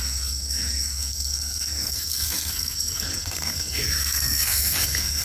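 Steady high-pitched insect chorus trilling, with a low rumble underneath and a brief rustle of leaves and handling about four seconds in.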